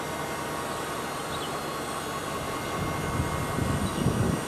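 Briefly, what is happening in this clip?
Chevy Silverado 3500HD flatbed dump truck running while its dump hoist raises the bed.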